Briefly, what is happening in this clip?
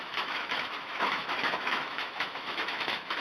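A hailstorm: a dense, steady clatter of countless large hailstones pelting down with rain, loud and unbroken.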